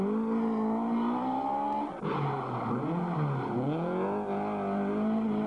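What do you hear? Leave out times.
Rally car engine at high revs, its pitch dropping and climbing several times.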